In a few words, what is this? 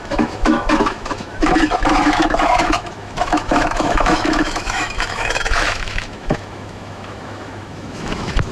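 clatter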